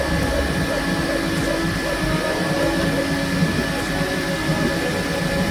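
Bambu Lab X1 Carbon 3D printer printing: its stepper motors give quick rising and falling chirps, several a second, as the toolhead darts back and forth laying down a layer, over a steady high tone.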